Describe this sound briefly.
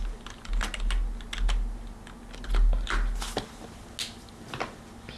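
Typing on a computer keyboard.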